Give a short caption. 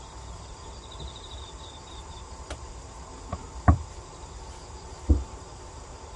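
Crickets chirping in short, fast-pulsed trills over a steady low background.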